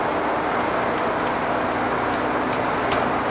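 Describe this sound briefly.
Scania N230UD Enviro 400 double-decker bus heard from on board while driving.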